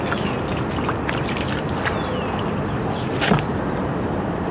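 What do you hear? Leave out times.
Lakeside outdoor ambience.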